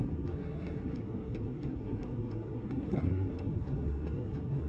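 Truck cab interior: low engine and tyre rumble as the truck slows to pull over, with the turn signal ticking steadily.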